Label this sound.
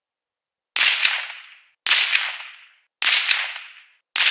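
rifle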